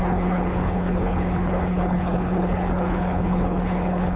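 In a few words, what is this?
machine hum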